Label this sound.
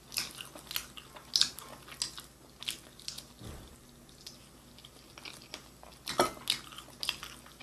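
chewing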